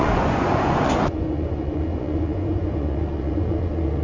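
Airliner cabin noise in flight: a steady rushing hiss of engines and airflow that switches abruptly, about a second in, to a lower, slightly quieter drone with a steady hum and deep rumble.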